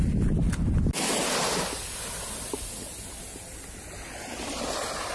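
Wind buffeting the microphone, cut off abruptly about half a second in, followed by a calm sea with small waves washing gently onto a sandy shore.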